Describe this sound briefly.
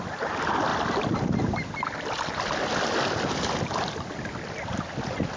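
Water rushing and splashing along the hull of a sailing kayak under way in choppy water, swelling and easing as it meets the waves, with wind buffeting the microphone.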